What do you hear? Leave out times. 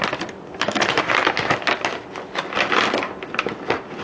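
Crinkly foil-lined plastic snack bag handled, opened and shaken, a dense run of crackles.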